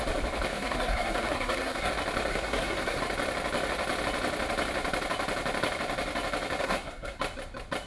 National Chiang Kai-shek Memorial Hall, Taipei - percussion instrument
Students are practicing percussion instrument, Sony PCM D50 + Soundman OKM II